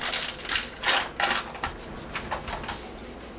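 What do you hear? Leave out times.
Kitchen-counter clatter: a quick run of knocks and clicks as things are handled at the counter.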